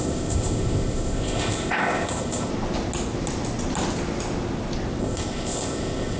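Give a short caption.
Scattered clicks of a computer mouse and keyboard.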